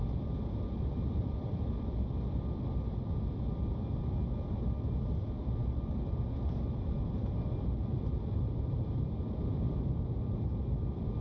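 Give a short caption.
Steady cabin noise of an Embraer E175 airliner on final approach: a constant low rush of airflow and its CF34 turbofan engines, with a faint steady whine above it.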